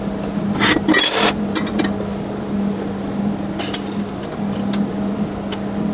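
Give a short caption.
Scattered clicks and clinks of steel parts being handled and set down on a steel welding bench.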